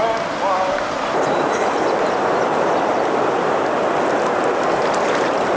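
Steady rush of flowing river water that grows louder about a second in and then holds even.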